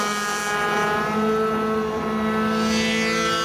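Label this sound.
model airplane engine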